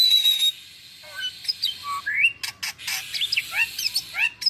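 Bali myna calling: a harsh loud call at the start, then a run of short rising notes, about two a second.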